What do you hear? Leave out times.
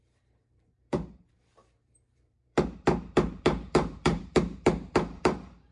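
Hammer blows: a single strike.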